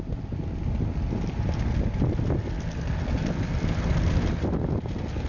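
Strong wind buffeting the microphone over the running engine of a 1968 Bombardier tracked snow plow as it approaches, growing louder about half a second in.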